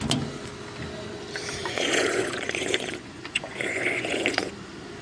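Water from a drinking fountain running in two spurts of about a second each, with a few clicks of the handheld device being handled near the start.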